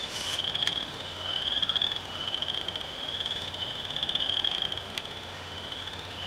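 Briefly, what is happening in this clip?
Frogs calling in a steady chorus: short trilled calls, one after another, with a few brief high bird chirps over them.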